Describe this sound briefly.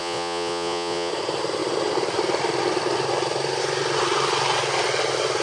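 Steady outdoor background hiss with a faint, constant high-pitched tone, and no distinct animal calls or knocks.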